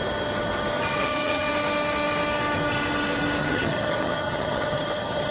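PV-100 vertical hydraulic press running, its hydraulic pump giving a steady whine over machine noise. The tones in the whine change about a second in and again near four seconds.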